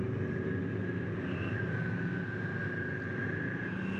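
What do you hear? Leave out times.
Several Type 74 tanks driving slowly, their air-cooled two-stroke V10 diesel engines running with a steady low rumble.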